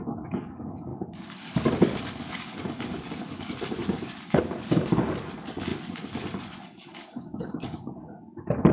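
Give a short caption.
Fireworks and firecrackers going off across the city.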